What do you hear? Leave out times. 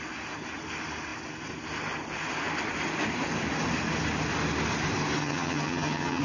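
Twin Evinrude E-Tec 115 two-stroke outboard motors driving an aluminum landing-craft boat at speed, with a steady engine note and rushing water.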